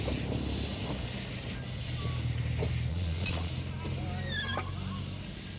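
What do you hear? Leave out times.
Wee Georgie Wood, a 1924 narrow-gauge steam locomotive, starting away with steam blowing from its cylinder drain cocks.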